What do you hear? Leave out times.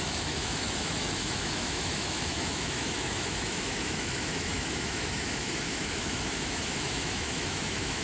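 Steady rushing outdoor noise with no distinct events.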